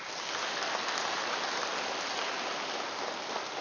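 Audience applauding: a steady round of clapping from many people that swells up at the start and begins to die away near the end.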